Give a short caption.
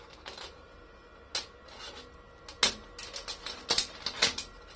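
Scattered metal clinks and knocks of steel parts handled on a steel workbench: hex nuts and a threaded steel rod set down.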